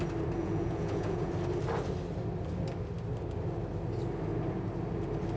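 Hino Blue Ribbon II city bus (five-speed manual) heard from inside while driving: steady diesel engine rumble with a whining tone that fades about halfway through, and light rattles and clicks from the cabin, with one louder knock about one and a half seconds in.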